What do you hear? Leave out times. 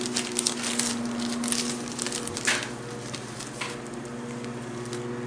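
Small plastic zip bags of diamond-painting drills crinkling and crackling as hands sort through them.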